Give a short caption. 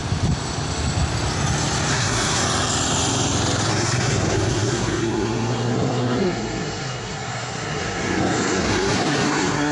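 Motor vehicles passing on the road, their engine hum sweeping down in pitch as each goes by.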